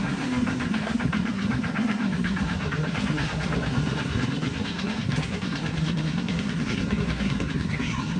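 A small engine running steadily at an even idle, with a rapid, regular knocking beat.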